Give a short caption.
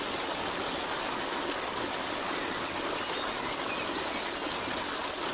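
Steady rushing of running water, like a stream, with a few short high-pitched sounds that come back at regular intervals, as in a looped ambience track.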